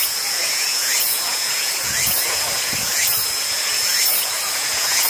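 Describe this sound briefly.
Insects shrilling.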